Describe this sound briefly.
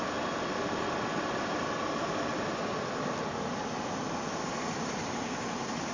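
CNC machine tool running with its spindle turning at about 1800 rpm: a steady mechanical running noise with a faint whine.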